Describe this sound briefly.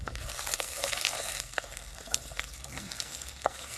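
Shallot, sugar snap peas and mushrooms sizzling in a little oil in a camping saucepan over a Swedish log torch fire, stirred with a wooden spoon.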